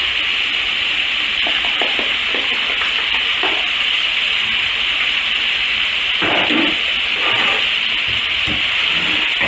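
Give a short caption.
Bacon frying in a pan, a steady sizzle throughout, with a few short knocks of kitchen handling.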